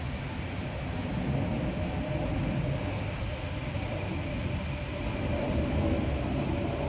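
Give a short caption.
Jet engines of twin-engine airliners flying overhead: a steady, loud, deep rumble.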